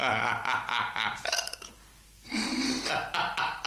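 A man gulping water from a plastic bottle to wash down a mouthful of pills, with throaty gulping and swallowing noises, while another man laughs loudly over the top.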